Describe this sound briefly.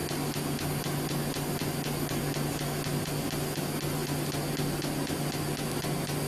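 Pulsed TIG welding arc.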